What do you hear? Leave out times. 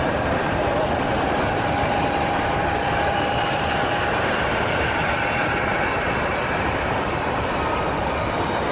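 Boeing 737-800's CFM56 turbofan engines at idle as the jet taxis in: a steady whine over an even jet rush.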